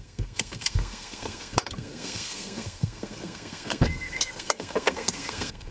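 A car door being handled: a string of clicks and knocks from the handle, latch and door panel, with rustling, and a faint high beeping a little past the middle.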